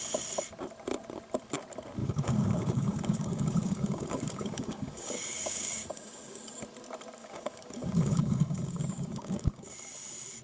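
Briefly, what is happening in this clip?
Scuba diver breathing through a regulator underwater.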